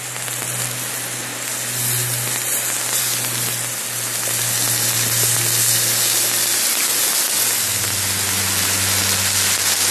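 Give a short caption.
Rare beef cutlet slices sizzling on a hot black stone grill plate.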